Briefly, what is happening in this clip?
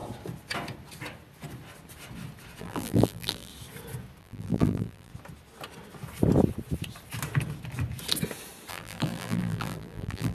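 Plastic drain pump and trap housing of a front-loading washer being worked loose by hand and slid forward on its mounts: irregular clicks, knocks and scraping of plastic against metal.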